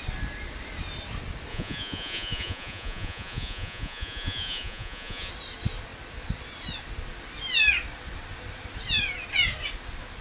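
Kittens mewing: about a dozen short, high-pitched mews, roughly one a second, a few of them falling in pitch near the end.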